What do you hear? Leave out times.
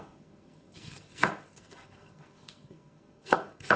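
Kitchen knife slicing a red onion on a bamboo cutting board: a few scattered cuts, a short pause.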